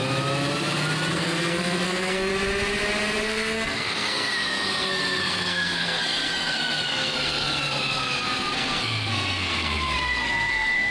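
Turbocharged Subaru EJ205 flat-four running a dyno pull: it climbs through the revs under boost for about four seconds, then the throttle shuts and the engine and rollers wind down, the pitch falling steadily, with a steady whine coming in near the end. Heard as the classic Subaru wastegate flutter, which is typical of the external wastegate opening and closing right at its threshold.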